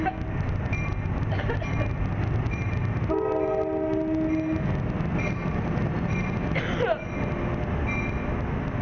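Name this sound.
train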